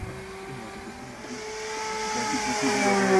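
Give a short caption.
A 3D-printed RC model P-47 Thunderbolt's motor and propeller droning in a steady tone in flight.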